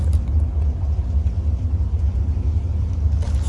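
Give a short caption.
A steady low rumble.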